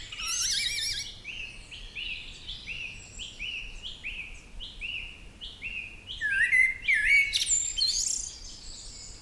Sound effects > Animals
Subject : A bird in the "Combe du moulin" Date YMD : 2025 04 18 14h10 Location : Gergueil France. Hardware : Zoom H5 stock XY capsule. Weather : Processing : Trimmed and Normalized in Audacity.